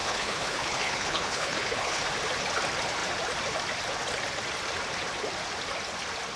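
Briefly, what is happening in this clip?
Shallow rocky stream running over stones and small riffles.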